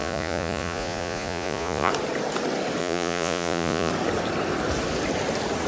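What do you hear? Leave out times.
Clear mountain stream rushing over rocks and small rapids, a steady flow of water.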